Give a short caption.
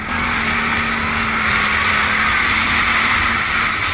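Quad ATV engine running while riding over a rough dirt track, heard from a camera mounted on the quad.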